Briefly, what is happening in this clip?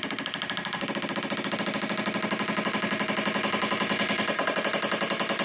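Green-headed mallet tapping a square walnut plug down into a square hole in a pine frame.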